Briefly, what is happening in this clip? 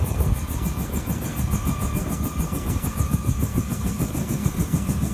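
Helicopter running close by: a fast, even rotor beat over a steady high turbine whine and a low rumble.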